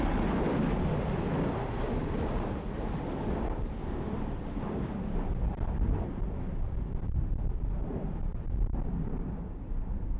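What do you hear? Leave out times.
A Ryanair Boeing 737-800's CFM56 jet engines running at high power as it climbs away from an aborted landing.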